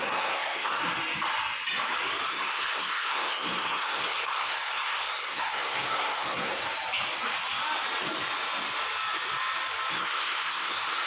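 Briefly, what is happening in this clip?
Construction-site noise: a steady high hiss.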